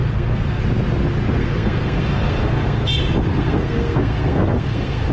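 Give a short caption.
Motorcycle riding in traffic: the steady hum of the Honda Winner V1's engine under road and traffic noise.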